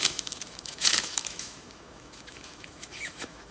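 Foil trading-card pack wrapper crinkling and tearing open, loudest at the start and again about a second later. This is followed by soft rustles and ticks as the cards are handled.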